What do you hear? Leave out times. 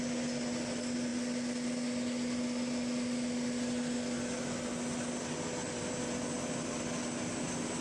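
LDPE blown-film extrusion line running: a loud, steady rushing machine noise with a constant low hum and a thin high whine.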